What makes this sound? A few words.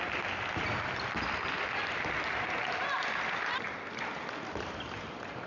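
applause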